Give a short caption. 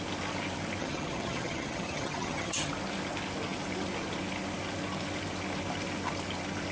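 Steady hiss of running water from a hose into a steel bowl where sea urchin roe is being rinsed in a plastic colander, with six short sharp clicks of the metal tweezers against the colander and bowl.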